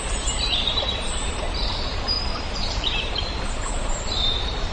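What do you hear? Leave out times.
Birds chirping: many short, high calls coming in scattered clusters over a steady hiss of outdoor background noise.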